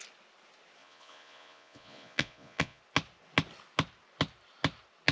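A wooden stick being pounded into the stony riverbank: eight sharp knocks, evenly spaced at a little over two a second, starting about two seconds in.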